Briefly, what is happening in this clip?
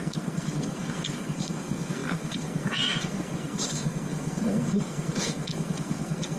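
People eating with their hands: small wet clicks and mouth sounds from chewing and picking up rice.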